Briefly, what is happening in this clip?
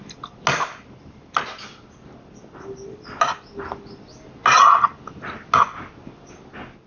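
Metal spoon clinking and scraping against a ceramic plate while scooping rice, in a series of sharp clicks with two longer scrapes, and quiet chewing in between.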